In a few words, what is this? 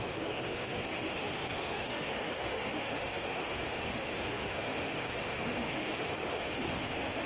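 steam tunnel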